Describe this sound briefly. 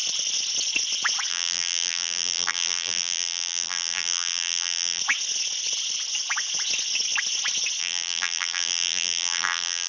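Night chorus at a waterhole: a steady high-pitched insect trill with many short frog clicks and chirps over it.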